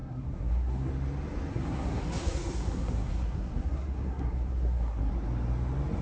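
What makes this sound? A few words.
blow-off valve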